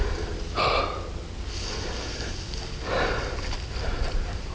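A person breathing out heavily in puffs about every two seconds, the loudest about a second in, over wind rumbling on the microphone.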